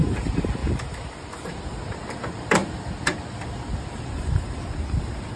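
Handling of a whole pig on a caja china's metal roasting rack: a low rumble at the start, then two sharp clicks about half a second apart near the middle.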